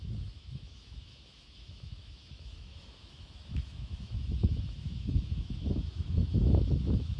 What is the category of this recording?
Soundscapes > Nature